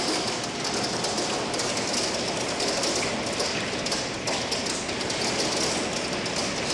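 Hailstorm: hail and heavy rain pelting down together in a loud, dense, steady roar of countless small impacts.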